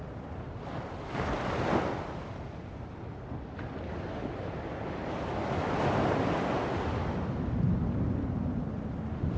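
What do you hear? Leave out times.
Ocean surf.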